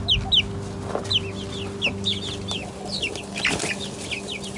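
Young chicks peeping: many quick, short chirps that fall in pitch, scattered throughout, with a single sharp knock a little before the end.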